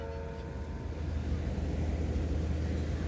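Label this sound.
diesel railcar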